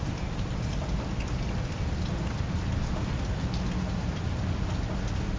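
Steady, faint rain falling, with many small raindrops ticking.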